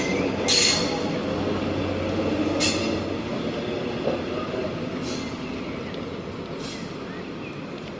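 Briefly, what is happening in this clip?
Red double-deck regional train running out of the station, its steady rumble slowly fading as it moves away. A few short high-pitched wheel squeals cut over it.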